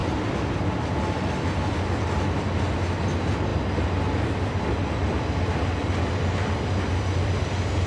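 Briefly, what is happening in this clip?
Loaded ballast hopper cars of a freight train rolling past close by, a steady, loud rumble and clatter of steel wheels on rail.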